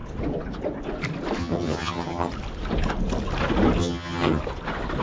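Wind buffeting the microphone and choppy water slapping against the hull of a small aluminium dinghy, with scattered light knocks and splashes.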